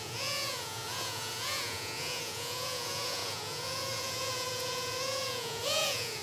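FPV quadcopter's brushless motors and propellers whining as it lifts off and hovers, the pitch rising and falling with each throttle correction and swelling once near the end.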